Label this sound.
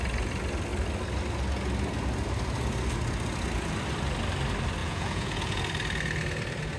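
tractor engine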